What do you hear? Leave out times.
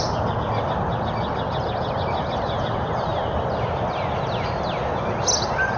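American goldfinches calling.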